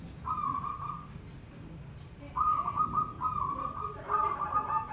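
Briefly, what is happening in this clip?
Zebra doves (perkutut) cooing.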